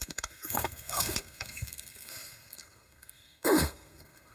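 Rustling and crunching in dry fallen leaves, with a few sharp snaps, as a man moves through the forest floor. Near the end comes one short vocal sound falling in pitch, like a sigh or grunt.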